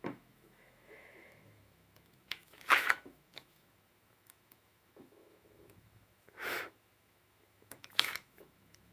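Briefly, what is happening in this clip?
Heat transfer vinyl being weeded with a metal hook tool on its plastic carrier sheet: scattered scratches, ticks and crinkly rustles as scraps are picked and peeled.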